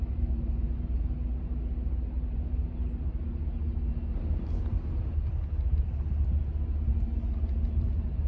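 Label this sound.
diesel locomotive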